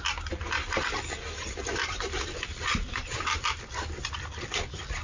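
Irregular small clicks and rubbing of RC buggy parts and tools being handled and fitted by hand, over a low steady hum.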